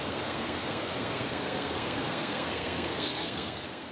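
Outdoor nature ambience: a steady rushing noise with a few short high bird chirps, and a brief bird call a little after three seconds in.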